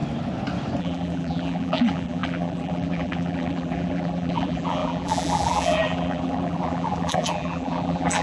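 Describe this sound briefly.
Brazing torch flame hissing steadily on copper refrigerant line joints.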